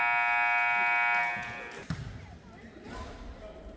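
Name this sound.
buzzer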